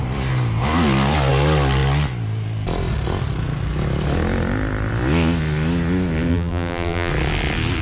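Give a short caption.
Motocross bikes running and revving, the engine note rising and falling, in several short clips cut together.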